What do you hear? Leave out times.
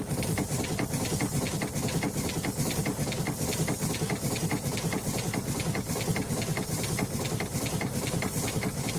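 Steam launch's steam engine running steadily, a fast even mechanical beat with the hiss of steam.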